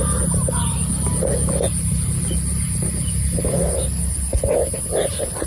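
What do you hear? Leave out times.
Open-field ambience: a steady low wind rumble on the microphone.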